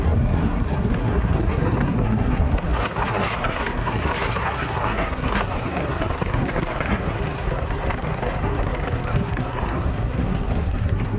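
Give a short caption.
Typhoon wind and rain: a loud, steady rush of storm noise, with wind buffeting the microphone.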